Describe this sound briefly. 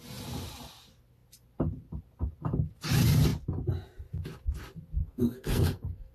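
Short runs of a cordless drill driving screws into a wooden wall, among a string of knocks and clicks from handling.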